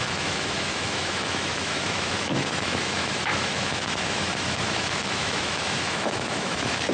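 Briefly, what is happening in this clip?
Steady hiss of an old optical film soundtrack.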